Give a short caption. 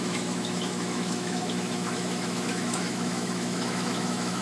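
Saltwater aquarium equipment running: water trickling and pouring over a steady low electric hum.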